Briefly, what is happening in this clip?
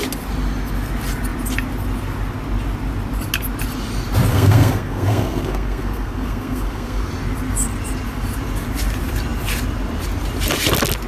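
Handling noise: light clicks and knocks as wires and a plastic bulb holder are handled against a small sealed lead-acid battery on a wooden table.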